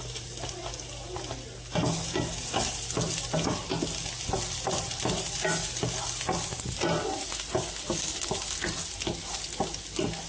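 Chopped garlic sizzling in hot cooking oil in a square nonstick pan. From about one and a half seconds in, a wooden spatula stirs it, knocking against the pan two or three times a second.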